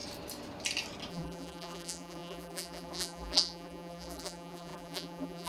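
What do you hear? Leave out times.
Raw shrimp being peeled by hand: faint, scattered crackles and clicks as the shells are pulled off, with a wet squish now and then.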